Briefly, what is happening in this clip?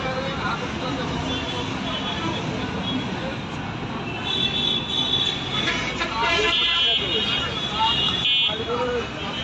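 Vehicle horns honking in street traffic: a short blast.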